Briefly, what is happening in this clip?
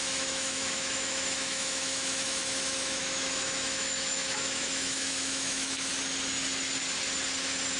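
Hyd-Mech S-20A horizontal band saw running: a steady motor and hydraulic hum with a wavering high whine.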